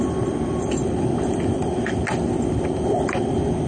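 Skateboard wheels rolling on asphalt, with a few sharp clacks of the board from about halfway in, the last near the end as the tail is popped for a trick.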